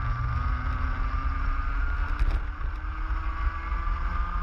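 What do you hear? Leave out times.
Racing kart engine at full race pace, its note climbing in long sweeps and dipping back several times as the driver brakes and accelerates through the corners.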